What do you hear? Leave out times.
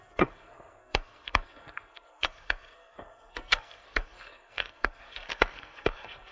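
Butcher's cleaver chopping meat on a wooden block.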